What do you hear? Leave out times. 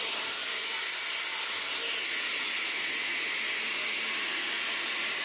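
Oster Wave-Action blender running steadily at full speed, blending a leafy-green smoothie.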